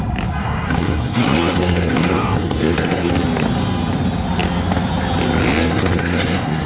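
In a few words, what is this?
motorcycle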